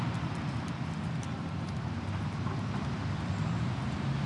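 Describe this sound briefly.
City street ambience: a steady, low rumble of road traffic, with faint scattered ticks above it.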